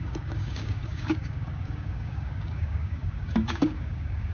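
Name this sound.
plastic bottles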